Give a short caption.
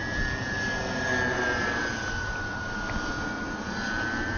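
Twin electric motors and propellers of a TwinStar radio-controlled model plane whining steadily as it flies overhead.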